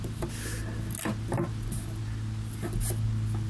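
Small neodymium magnet spheres clicking together as sheets of them are pinched into shape by hand: a handful of sharp clicks spaced irregularly, about a second apart.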